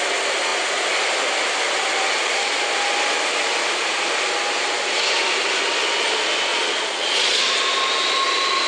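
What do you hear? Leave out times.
DE10 diesel-hydraulic locomotive's V12 diesel engine growling loudly under throttle as it pulls away.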